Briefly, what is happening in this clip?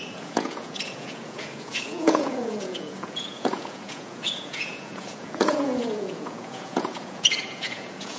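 Tennis rally on a hard court.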